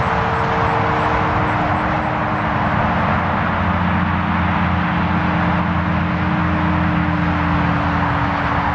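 Radio-controlled foam model airplane flying overhead: a steady motor-and-propeller drone whose pitch slowly falls, over a constant hiss.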